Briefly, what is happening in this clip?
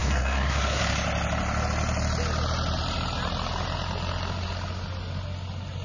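A motor vehicle's engine running with a steady low hum.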